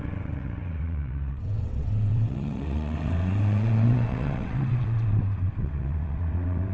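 Subaru Impreza flat-four engines accelerating away one after the other: one car's exhaust note fades, then the next car's engine note climbs twice as it pulls off.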